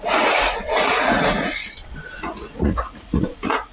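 Cardboard and plastic game packaging being handled: about a second and a half of rustling, then a few light knocks in the second half.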